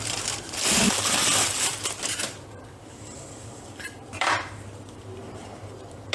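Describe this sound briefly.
Clear plastic wrapping crinkling and rustling as a monitor's stand base and bagged cables are unwrapped and handled, with scattered knocks and clicks of the hard plastic parts.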